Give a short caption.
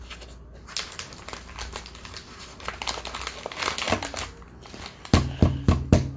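A new cardboard box of starch being pried and torn open by hand, its cardboard flaps and paper inner liner crinkling and tearing.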